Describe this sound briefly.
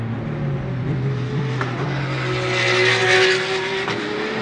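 Ligier JS P4 prototype race car's 3.7-litre naturally aspirated Ford V6 engine at high revs as the car passes by several times. The engine note rises and falls with each pass and drops suddenly at gear changes.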